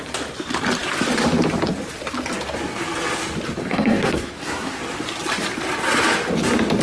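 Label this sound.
feed stirring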